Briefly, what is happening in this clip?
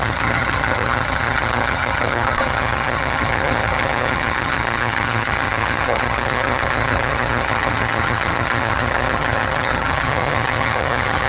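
Lawn mower being crushed under a heavy wooden block.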